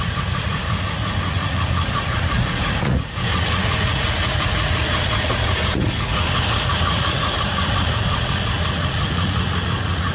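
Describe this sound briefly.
Ford 7.3 L Powerstroke V8 turbo diesel idling steadily with a fast ticking clatter.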